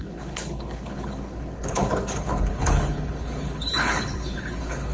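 A wooden door being opened by its metal handle: the latch clicks and the door knocks, a few separate clicks, the sharpest about two and a half seconds in.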